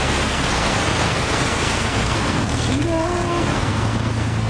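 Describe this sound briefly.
A sightseeing boat's engine runs with a steady low hum under an even rush of water and wind noise.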